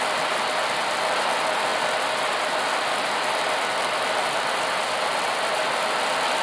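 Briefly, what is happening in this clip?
Steady rushing flight-deck noise of an Airbus A320 on final approach with the gear down: airflow over the cockpit and engine noise, with a faint steady hum in it.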